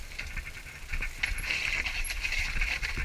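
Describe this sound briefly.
Mountain bike descending a rocky, muddy trail.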